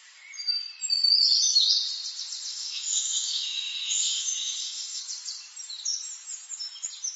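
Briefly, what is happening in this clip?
Birdsong.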